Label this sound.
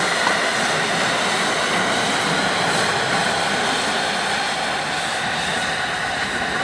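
steam train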